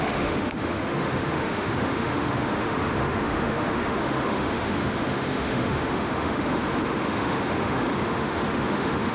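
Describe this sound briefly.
Steady rush of river water.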